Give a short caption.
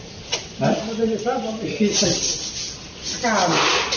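People talking faintly in short remarks, including a questioning "hah?".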